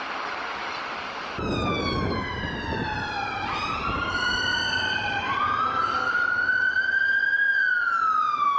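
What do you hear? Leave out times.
Armoured police Land Rovers and a police car driving past, with engine and tyre noise.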